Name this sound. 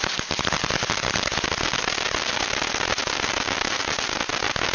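firework fountain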